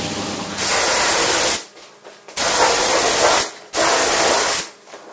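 Gravity-feed spray gun hissing as compressed air atomises high-build primer filler onto a car door. The hiss comes in passes of about a second each, cutting off sharply between them as the trigger is released.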